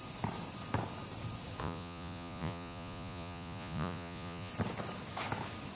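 Loud, steady, high-pitched drone of summer insects in the park trees, with a basketball bouncing on the asphalt court: about six irregular thumps as the ball is dribbled and played.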